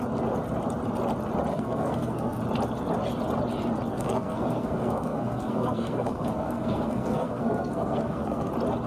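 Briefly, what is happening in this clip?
GE dishwasher running its wash: water spraying and sloshing inside the tub over the steady hum of the pump.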